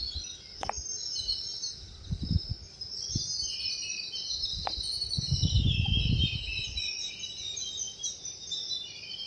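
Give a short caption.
High, continuous chirping of birds in the background.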